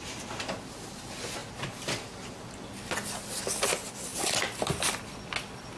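Paper rustling and crinkling as the pages of a spiral notebook are handled and flipped back, with a run of louder rustles in the second half, loudest just before four and a half seconds in.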